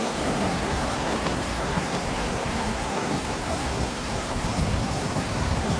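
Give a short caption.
Waterfall cascading down a tall rock face.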